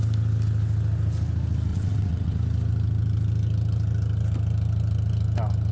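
Volkswagen Beetle engine idling steadily, kept running with the battery disconnected: a sign that the alternator is charging.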